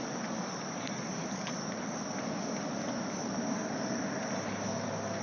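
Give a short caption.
Chorus of insects outdoors at dusk, one steady high-pitched note, over a low steady rumble.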